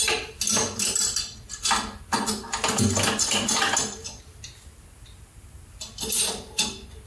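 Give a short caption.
Screwdriver and screws clicking, ticking and scraping on metal as a new ignition electrode is screwed back onto a gas boiler's burner.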